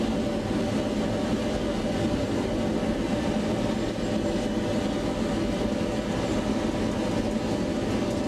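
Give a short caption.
Metal-melting furnace burner running with a steady, continuous rushing noise.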